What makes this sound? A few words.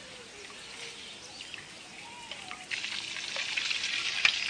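pouring water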